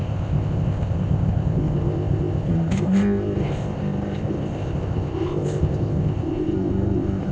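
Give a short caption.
Isuzu Erga Hybrid city bus running, heard from inside the bus.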